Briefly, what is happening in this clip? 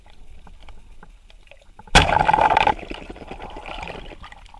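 Water splashing and sloshing in irregular bursts.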